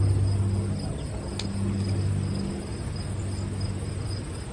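Insects chirping steadily in a fast, even pulse, over a low steady hum that fades out near the end. One sharp click sounds about one and a half seconds in.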